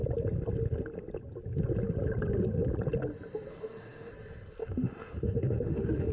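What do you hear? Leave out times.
A scuba diver breathing through a regulator underwater.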